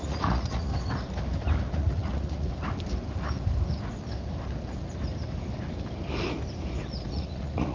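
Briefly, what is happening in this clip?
Horse's hoofbeats on a sand arena surface, faint.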